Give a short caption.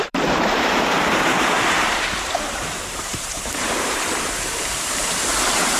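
Small waves washing onto a sandy beach: a steady hiss of surf that swells and eases, with some wind on the microphone.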